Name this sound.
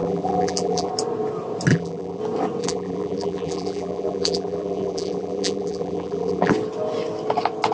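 dishware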